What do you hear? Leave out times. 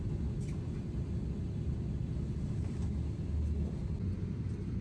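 Cabin sound of an Airbus A330-900neo taxiing: a steady low rumble from its Rolls-Royce Trent 7000 engines and rolling wheels.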